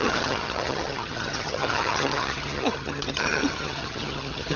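Water washing against a rocky shore, a steady wash, with a few small clicks a little after halfway from handling the caught fish while it is being unhooked.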